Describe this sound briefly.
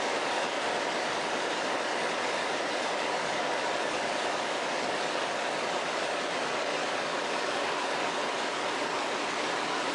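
Picanol weaving loom running at speed: a loud, steady, dense mechanical clatter with no pauses.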